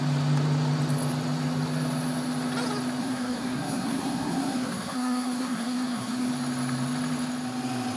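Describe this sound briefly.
Metal lathe turning a steel workpiece: a steady motor and spindle hum under the hiss and scrape of the tool cutting.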